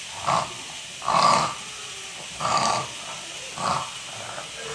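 A girl with cerebral palsy making harsh, raspy vocal sounds: four short bursts about a second apart, the second the loudest.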